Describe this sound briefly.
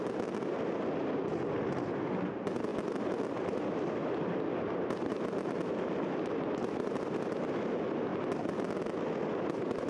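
Professional aerial fireworks display: a dense, unbroken barrage of shell bursts, one report following hard on the next.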